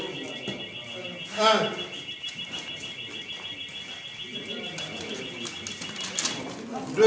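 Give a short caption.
A steady high-pitched pulsing tone runs throughout, over murmured voices in the room.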